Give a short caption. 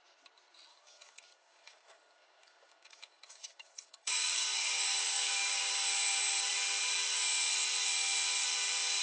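A few light clicks of the gouge and jig being handled.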